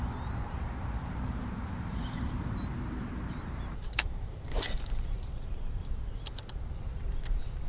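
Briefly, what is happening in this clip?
Spinning rod and reel being handled through a cast and retrieve: scattered light clicks.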